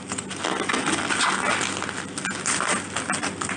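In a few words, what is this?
bubble wrap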